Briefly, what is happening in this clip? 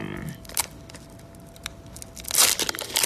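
Foil wrapper of a trading card pack being torn open by hand: a few soft rustles.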